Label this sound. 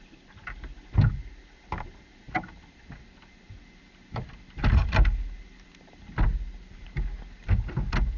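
fish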